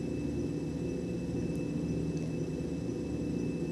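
Steady low hum and faint hiss of room tone in a pause between words, with no other sound.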